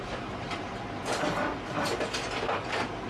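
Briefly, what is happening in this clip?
Kitchenware being handled.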